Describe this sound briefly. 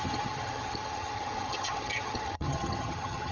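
A scuba diver breathing through a regulator, heard underwater.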